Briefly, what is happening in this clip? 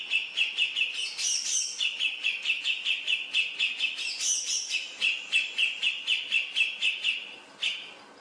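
Green leafbird (cucak ijo) singing long runs of rapid, fast-repeated chattering notes with higher whistled notes breaking in now and then. The runs are separated by short pauses.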